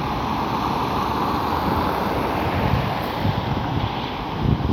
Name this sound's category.
Soundscapes > Urban